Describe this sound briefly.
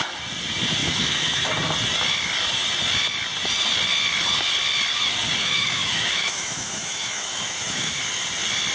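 Small steam tank locomotive hissing steadily as it stands with steam up.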